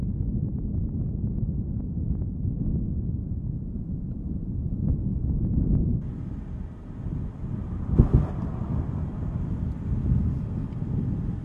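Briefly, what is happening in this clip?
Low rumbling wind noise on an outdoor microphone.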